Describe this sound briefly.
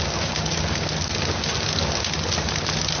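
Fire crackling steadily: a dense run of small, sharp pops over a constant hiss, with a faint low hum underneath.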